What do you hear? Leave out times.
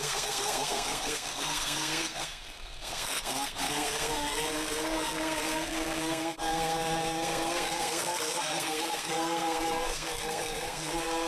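Small engine-powered yard tool running steadily at high speed, its pitch wavering slightly, with a few brief breaks.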